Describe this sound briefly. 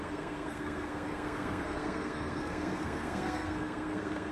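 Street traffic heard from a moving electric scooter under an elevated subway line.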